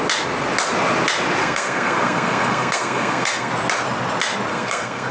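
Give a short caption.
A hand hammer forging a red-hot steel bar on a makeshift cylindrical steel anvil.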